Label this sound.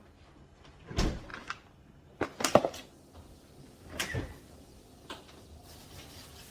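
refrigerator door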